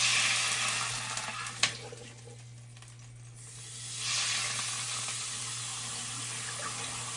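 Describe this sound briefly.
Food sizzling in a hot frying pan.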